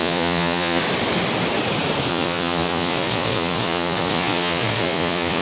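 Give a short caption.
Small mountain waterfall cascading over rocks: a steady rush of water.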